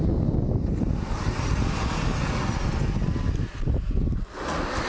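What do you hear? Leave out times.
Renault Duster's engine straining as the SUV climbs a loose sandy slope, its wheels spinning and spraying sand, under a heavy rumble of wind on the microphone.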